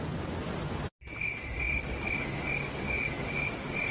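Cricket chirping in a steady, even rhythm of about two to three chirps a second, starting just after a brief dropout about a second in, over faint hiss.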